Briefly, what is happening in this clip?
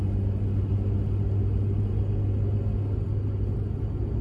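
Mazda RX-8's twin-rotor rotary engine and road noise droning steadily inside the cabin while driving.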